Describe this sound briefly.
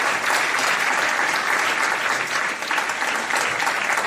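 An audience of many people applauding, with steady, sustained clapping throughout.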